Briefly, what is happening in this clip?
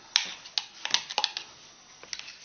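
A spoon tapping and scraping against a jar and bowl while homemade mayonnaise is scooped into the jar: scattered light clicks at irregular intervals.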